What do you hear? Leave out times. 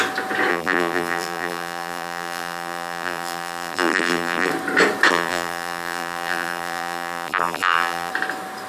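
A spoon and other kitchen utensils clinking and scraping against a flat tawa griddle and a bowl, in several short bursts, over a faint steady hum.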